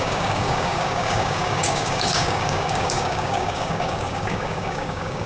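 Coconut milk poured into a pot of callaloo greens: a faint, soft pouring, with a few light clicks about two and three seconds in.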